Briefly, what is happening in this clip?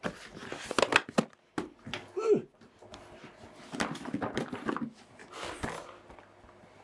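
Cardboard product boxes being gathered up and handled, with irregular scraping, rustling and knocks as they bump against each other.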